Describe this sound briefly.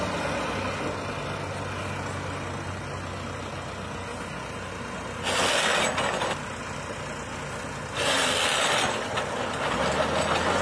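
A farm tractor's diesel engine runs a rear-mounted rotary pit digger cutting round planting pits in soil.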